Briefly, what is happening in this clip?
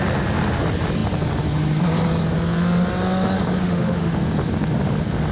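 Suzuki sport motorcycle engine at speed, heard from onboard over a steady rush of wind.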